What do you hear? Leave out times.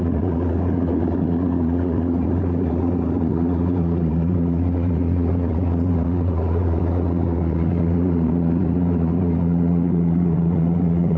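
Seaplane's propellers and engines droning steadily in flight, heard inside the cabin.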